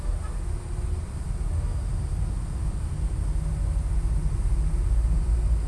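Steady low rumble of a moving bus: engine and road noise.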